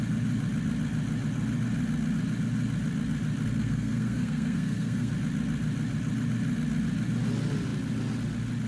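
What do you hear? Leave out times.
Vehicle engine running steadily, a continuous low drone.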